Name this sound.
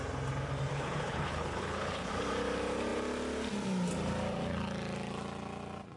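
rally car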